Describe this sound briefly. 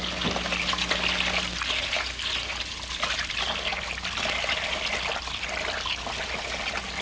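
Water trickling and pouring into a plastic bowl of raw rice as the rice is rinsed by hand.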